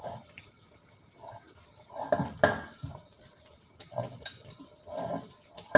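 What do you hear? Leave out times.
Spatula scraping ground chicken off a steel plate, with wet clumps dropping into a pot of liquid dal.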